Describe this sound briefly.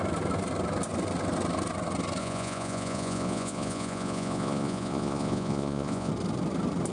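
Indonesian diesel-electric locomotive hauling its train past at close range.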